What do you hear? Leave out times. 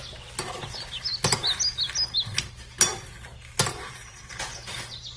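A metal spoon stirs and scrapes puffed lotus seeds (phool makhana) around a small nonstick pan as they roast, giving irregular clicks and light rattling.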